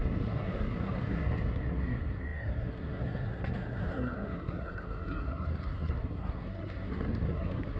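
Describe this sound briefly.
Motorcycle engine running under way on a rough gravel road, with wind buffeting the microphone and a few knocks from bumps. The engine note holds steady.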